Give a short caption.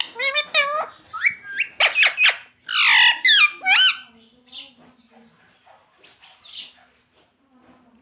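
Indian ringneck parakeet calling with sharp, high squawks.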